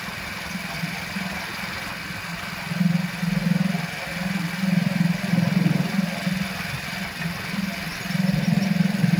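Engine of the vehicle carrying the camera along a road: a steady low hum that swells louder several times and eases back between.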